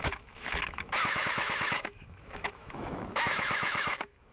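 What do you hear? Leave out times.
ICS M4 airsoft electric gun (AEG) firing full-auto.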